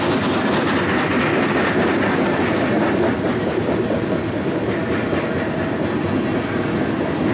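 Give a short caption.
Freight train's open-top hopper cars rolling past close by: a steady rumble of steel wheels on rail with a regular clickety-clack as the wheels cross the rail joints.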